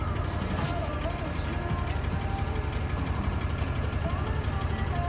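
DAF LF 55.250 truck's six-cylinder diesel engine idling steadily, heard from inside the cab as a low pulsing hum, with a faint steady high-pitched tone over it.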